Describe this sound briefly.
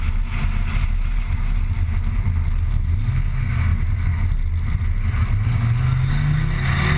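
Car engine and road noise heard from inside the cabin while driving fast.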